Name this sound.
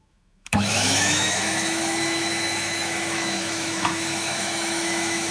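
vacuum cleaner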